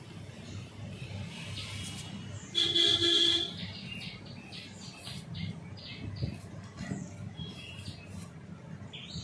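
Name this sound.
vehicle horn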